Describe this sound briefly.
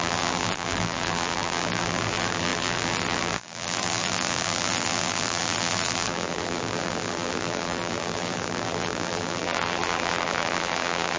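Black River in flood: heavy whitewater and falls pouring over rock ledges and a dam, a loud steady rush of water.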